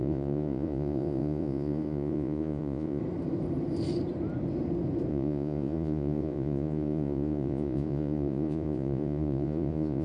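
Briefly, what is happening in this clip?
Steady, loud cabin noise of a jet airliner in flight, the low drone of the engines and airflow heard from a window seat over the wing while descending.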